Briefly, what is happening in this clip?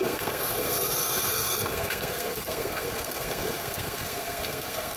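Scuba diver breathing through a regulator underwater.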